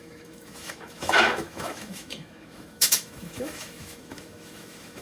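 Kitchen handling noises over a faint steady hum: a short rustle about a second in and a single sharp click or knock about three seconds in.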